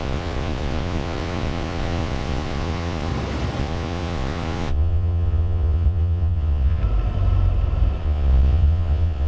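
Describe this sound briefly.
Cessna 172P's four-cylinder Lycoming engine and propeller running steadily with airflow noise in the cabin.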